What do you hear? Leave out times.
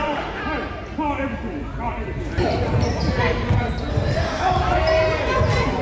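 A basketball bouncing on a hardwood gym floor, with voices carrying through a large, echoing gym.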